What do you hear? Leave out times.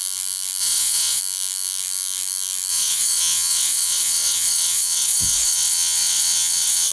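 Electric tattoo machine buzzing steadily while tattooing skin on the head.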